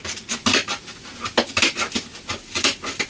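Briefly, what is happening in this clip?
Cardboard being cut and handled.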